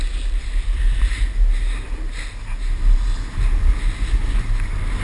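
Wind rumbling on the microphone at riding speed, with the repeated hiss and scrape of edges carving over packed snow.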